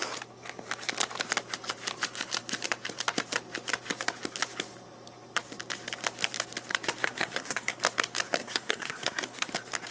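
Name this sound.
dog digging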